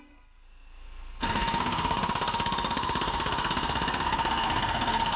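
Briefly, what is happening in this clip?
Two short vehicle horn toots close together.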